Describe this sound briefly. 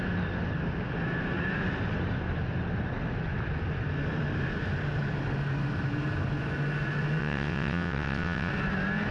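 Snowmobile engine running steadily while the sled cruises along a packed snow trail, heard from on board. Its pitch wavers a little with the throttle, and a steady high whine runs alongside.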